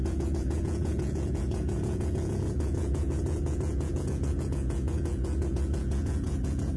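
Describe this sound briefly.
Rotary engine of a drag car idling steadily, a loud, fast, even choppy pulse.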